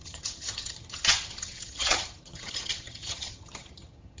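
A sports card pack wrapper crinkling and tearing as it is opened by hand, in a series of irregular rustles with the sharpest about one and two seconds in.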